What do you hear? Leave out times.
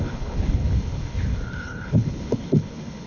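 Handling noise as a small bass is unhooked in a kayak.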